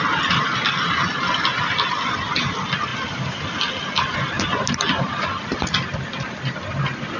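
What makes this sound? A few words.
model train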